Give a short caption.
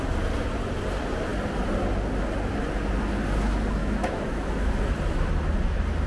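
Car traffic passing along a city street: a steady noise of engines and tyres on the road.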